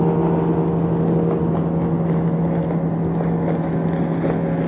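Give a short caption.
Motorboat engine running with a steady low hum, with wind and water noise around it.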